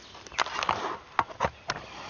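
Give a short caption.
Close rustling and handling noise from the hunter moving with his gear, ending in a few sharp clicks.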